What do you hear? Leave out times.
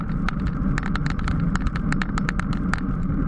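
Steady wind and road noise on a camera carried on a racing bicycle at speed, with constant small rattling clicks.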